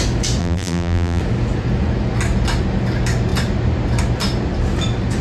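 52-inch Hunter Stratford ceiling fan running, a steady low motor hum with light clicks at uneven intervals.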